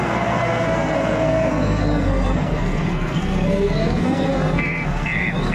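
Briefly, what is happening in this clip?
JCB backhoe loader's diesel engine running steadily under load as the front bucket pushes a heap of soil.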